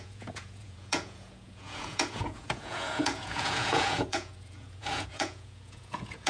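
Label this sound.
electric fence energizer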